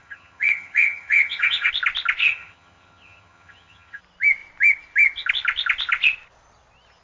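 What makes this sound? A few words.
songbird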